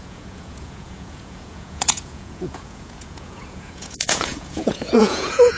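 Clicks and knocks of the smoking HPI Savage Flux RC truck's plastic chassis being handled: a light click about one and a half seconds in, then a sharp, loud click about four seconds in. After it comes a noisy hiss with voices.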